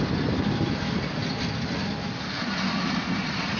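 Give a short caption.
Diesel-electric passenger train passing close by.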